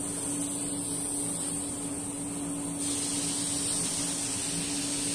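Compressed-air hiss of a Harbor Freight gravity-feed detail spray gun spraying finish, starting about halfway through and then held steady, over a steady low hum.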